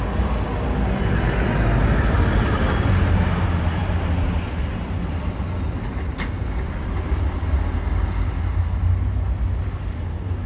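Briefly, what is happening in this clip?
Outdoor waterside ambience: a steady low rumble with traffic in the background.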